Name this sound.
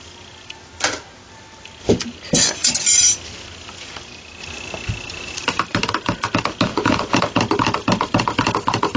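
spoon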